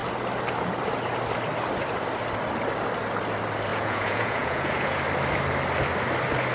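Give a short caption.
River current flowing and lapping close by as an inner tube drifts downstream: a steady wash of water.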